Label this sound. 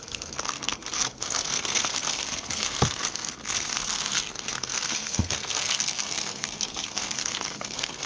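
plastic wrapping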